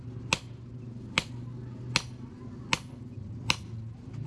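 Hammer blows on a metal rod, six sharp ringing strikes at an even pace of about one every 0.8 seconds, over a steady low hum.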